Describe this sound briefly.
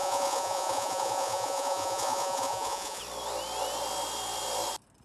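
Brass wire wheel on a bench grinder scrubbing carbon off a Toyota 1FZ-FE engine valve that is spun in a cordless drill: a steady whirring hiss over a motor hum.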